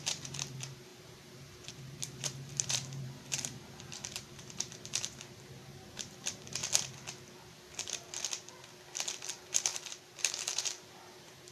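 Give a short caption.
Stickerless 3x3 speed cube being turned fast, its plastic layers clacking in quick flurries broken by short pauses.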